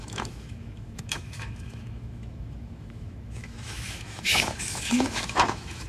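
Handling noises from a sheet of black paper being held and shifted: a few faint clicks, then two brief rustles about four and a half and five and a half seconds in, over a steady low hum.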